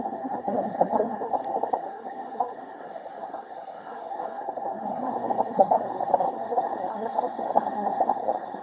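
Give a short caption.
Underwater sound as heard through a housed camera.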